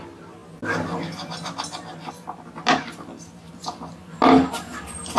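Plywood discs slid down a steel shaft and set onto a stack, giving a few short wooden knocks and scrapes. The loudest knock comes about four seconds in.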